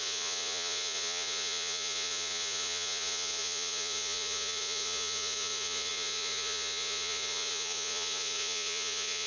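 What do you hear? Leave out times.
Shop vacuum motor running steadily with a constant whine, its hose blowing air through an open desktop PC case to clear out dust.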